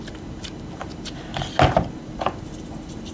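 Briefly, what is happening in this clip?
Clear slime being stretched and kneaded in a plastic tub: scattered soft squelches and sticky pops, with a few sharper clicks and knocks from the plastic containers.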